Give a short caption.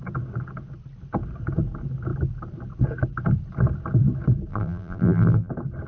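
Muffled, irregular knocks and water slaps against a plastic sit-on-top kayak's hull, with the bumps of rod and reel handling, as the angler reels in a hooked kingfish.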